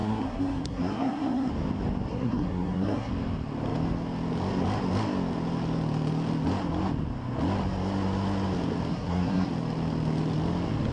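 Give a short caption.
The 570 ATV's engine running under throttle along a gravel trail. Its pitch holds steady for stretches and shifts up and down.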